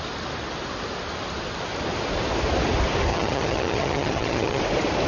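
Shallow mountain creek rushing over a rocky bed: a steady noise of flowing water that gets louder about one and a half seconds in.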